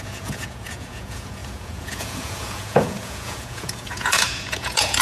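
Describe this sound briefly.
Scattered metallic clicks and knocks as A/C refrigerant lines and their fittings are worked by hand onto a truck's expansion valve block.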